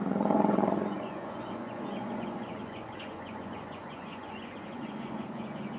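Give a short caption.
Outdoor backyard ambience: scattered short, high bird chirps and several fast trills over a steady low background hum.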